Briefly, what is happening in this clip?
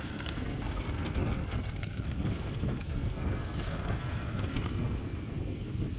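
Wind buffeting a chest-mounted GoPro's microphone as a mountain bike rolls down a leaf-covered, rocky trail, with frequent sharp clicks and rattles from the bike over rough ground.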